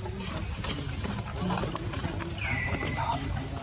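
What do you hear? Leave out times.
Steady high-pitched insect chorus.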